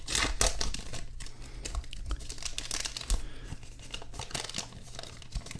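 Plastic wrapper of a 2023 Panini Select football card value pack being torn open and crinkled by hand: a run of irregular crackles and rips, loudest about a second in.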